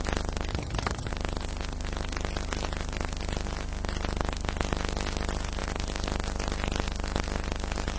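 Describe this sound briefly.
Steady hiss and crackle with a low, steady hum: the surface noise of an old film soundtrack.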